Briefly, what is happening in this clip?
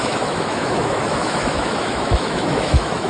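Rain-swollen creek rushing fast over rocks, a steady loud whitewater rush, with a few brief low thumps scattered through it.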